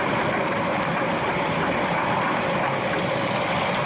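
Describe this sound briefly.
Steam train running, heard from one of its carriages: wheels clicking over the rail joints.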